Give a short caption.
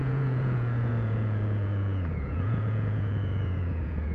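Motorcycle engine heard from the rider's seat.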